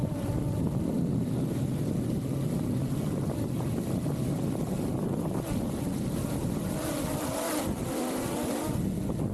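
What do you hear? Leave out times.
Quadcopter drone's electric motors and propellers running in flight, a steady hum whose pitch wavers slightly, heard from a camera mounted just below the rotors, with wind noise on the microphone.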